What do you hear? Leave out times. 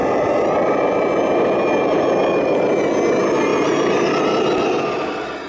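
RC scale model trucks driving through flood water, their motors and engine sound rising and falling in pitch.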